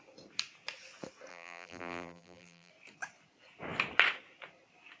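Sheet of A4 colour paper being handled and folded on a tabletop: rustling and crinkling with scattered sharp taps and clicks, loudest just after four seconds in.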